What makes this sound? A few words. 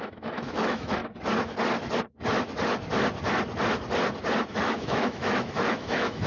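steam locomotive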